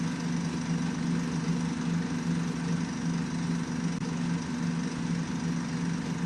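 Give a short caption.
Film projector running: a steady mechanical whir with hiss and a slight flutter.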